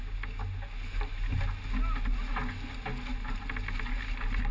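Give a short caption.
Water rushing and splashing along the hull of a racing sailboat running fast downwind in strong wind, with wind rumbling on the microphone throughout.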